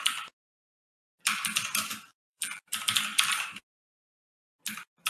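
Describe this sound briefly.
Computer keyboard typing in about five short bursts of rapid key clicks, each burst cutting off abruptly into silence.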